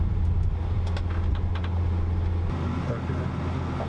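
A vehicle engine idling with a steady low drone, heard from inside the cab, with a few sharp clicks in the first two seconds.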